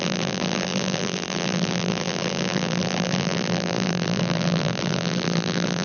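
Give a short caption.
Turbocharged 466-cubic-inch diesel of a Light Limited Turbo pulling tractor running flat out under sled load.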